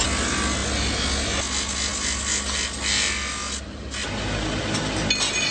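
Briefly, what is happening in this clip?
Motor-driven abrasive wheel grinding the cast metal body of a meat mincer.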